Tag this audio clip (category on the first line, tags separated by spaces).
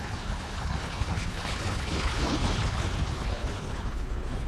Sound effects > Vehicles
bus tires